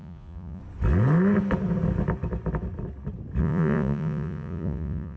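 BMW M240i xDrive's 3.0-litre turbocharged straight-six in Sport Plus revved twice while stationary, each rev rising sharply and falling away, with little pops and crackles from the exhaust as the revs drop.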